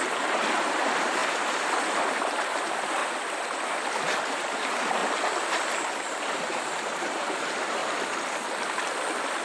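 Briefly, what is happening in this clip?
Small ocean waves lapping and washing on a shoreline: a steady wash of water with gentle swells in level and small splashes now and then.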